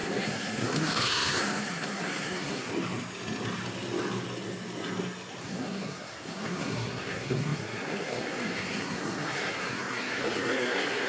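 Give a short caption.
Bachmann OO-gauge Class 56xx 0-6-2 tank locomotive model running on the layout track: a steady electric-motor hum with the rattle of its wheels on the rails, running rather well.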